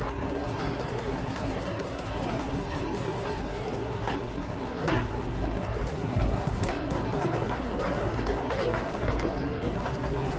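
Rain hitting the windows: a faint steady patter with scattered light ticks, and one sharper click about five seconds in.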